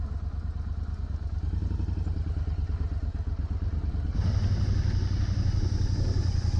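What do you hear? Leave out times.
Motorcycle engine running steadily while the bike is ridden over a broken, potholed village road.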